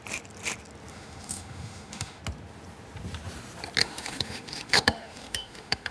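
A hand pepper mill grinding a few turns over a glass bowl, then a metal spoon stirring cream in the bowl, with a run of sharp clinks against the glass from about three and a half seconds in.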